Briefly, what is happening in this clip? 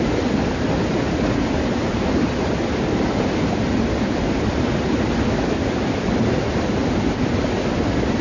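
Steady rushing of a mountain stream running high after days of heavy typhoon rain, white water pouring over rocks.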